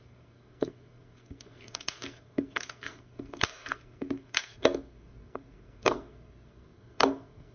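Stretchy slime being pressed and poked with fingers, making an irregular run of sharp sticky pops and clicks that starts about a second in.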